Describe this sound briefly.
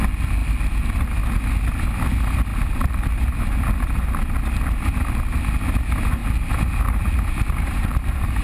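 Off-road vehicle engine running steadily during a trail ride, a continuous heavy low rumble with no change in pace.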